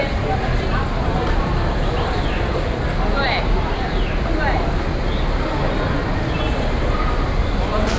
建國假日花市, Taipei City - Walking through the Flower Market
Flower Market, In the Viaduct below, Traffic noise
Taipei City, Taiwan, 27 June, 17:54